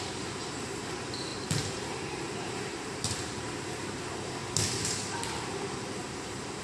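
A volleyball being played back and forth, each contact a sharp slap that echoes through a large gymnasium. There are about four clear hits, roughly a second and a half apart, with a couple of lighter knocks right after the fourth, over a steady hall noise.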